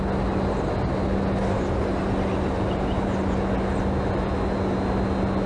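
Steady mechanical drone with a constant low hum and no rhythm, like distant engine noise. A few faint, short, high chirps come and go over it.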